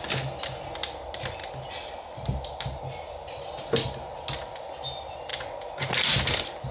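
Scattered light clicks and taps from card stock and a paper trimmer being handled on a cutting mat, with a louder clack about six seconds in.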